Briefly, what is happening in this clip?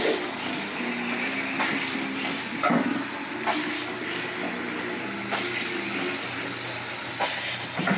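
Battery-powered toy trains and cars running on plastic track: a steady hiss with scattered clicks and clacks.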